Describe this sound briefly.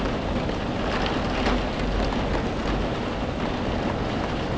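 Heavy rain against window glass, heard from indoors with wind: a steady, dense patter of countless drops.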